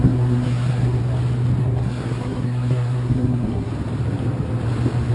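Motor tender's engine running steadily under way, a low even hum, with wind buffeting the microphone and choppy water rushing past the hull.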